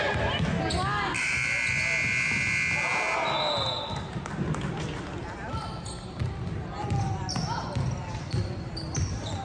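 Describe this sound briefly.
Basketball game in a large gym: a ball bouncing on the hardwood court and spectators' voices echoing in the hall.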